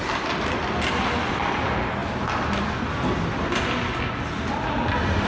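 Ice hockey play in an indoor rink: a string of sharp, irregular clacks of sticks and puck, several per couple of seconds, over steady arena noise.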